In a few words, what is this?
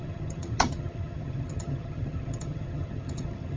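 computer mouse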